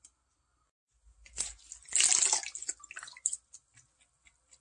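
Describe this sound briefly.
Kitchen knife chopping greens on a cutting board.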